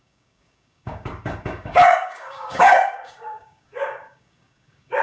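A dog barking: a few quick thumps, then two loud barks under a second apart, followed by a few shorter, quieter calls.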